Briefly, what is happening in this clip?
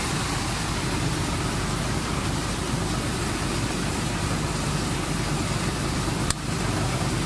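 An engine running steadily: a low hum under a constant hiss.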